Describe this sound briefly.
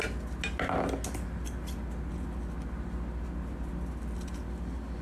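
Small scissors snipping through a dry brown wrap, giving a few sharp clicks.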